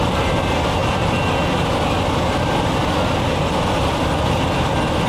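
Steady mechanical noise: an even whoosh with a low rumble, unchanging throughout, like a large fan or ventilation running.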